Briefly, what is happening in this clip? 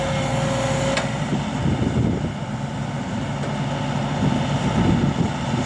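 A John Deere excavator's diesel engine runs steadily as the machine holds and swings a suspended fiberglass pool shell.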